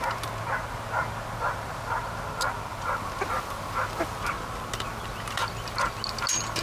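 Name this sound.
duck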